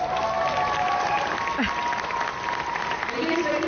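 Concert audience applauding and cheering. There is a single sharp knock just under two seconds in.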